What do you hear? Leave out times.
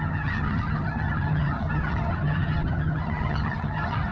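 A huge flock of snow geese calling all at once, a continuous din of overlapping honks.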